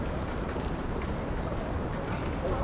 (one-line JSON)
{"title": "Rożana 2 - Park Grabiszyński słyszany z werandy", "date": "2021-04-22 18:51:00", "description": "Słońce uformowało się około 4,567 mld lat temu na skutek kolapsu grawitacyjnego obszaru w dużym obłoku molekularnym. Większość materii zgromadziła się w centrum, a reszta utworzyła orbitujący wokół niego, spłaszczony dysk, z którego ukształtowała się pozostała część Układu Słonecznego. Centralna część stawała się coraz gęstsza i gorętsza, aż w jej wnętrzu zainicjowana została synteza termojądrowa. Naukowcy sądzą, że niemal wszystkie gwiazdy powstają na skutek tego procesu. Słońce jest typu widmowego G2 V, czyli należy do tzw. żółtych karłów ciągu głównego; widziane z Ziemi ma barwę białą. Oznaczenie typu widmowego „G2” wiąże się z jego temperaturą efektywną równą 5778 K (5505 °C), a oznaczenie klasy widmowej „V” wskazuje, że Słońce, należy do ciągu głównego gwiazd i generuje energię w wyniku fuzji jądrowej, łącząc jądra wodoru w hel. Słońce przetwarza w jądrze w ciągu sekundy około 620 mln ton wodoru.", "latitude": "51.09", "longitude": "16.99", "altitude": "123", "timezone": "Europe/Warsaw"}